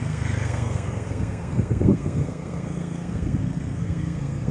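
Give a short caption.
Road traffic.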